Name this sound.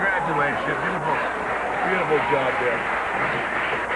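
audience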